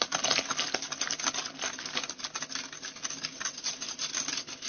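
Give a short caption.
Wire whisk beating milk into a cocoa, flour and sugar mix in a glass bowl: quick, faint clicking of the whisk against the glass.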